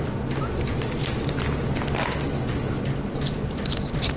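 Light handling of plastic binder sleeve pages: scattered soft crinkles and clicks, the most distinct about two seconds in, over a steady low hum.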